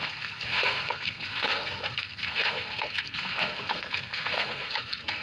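A long-handled spade working in wet, sloppy mud, each stroke a wet splat, about once a second.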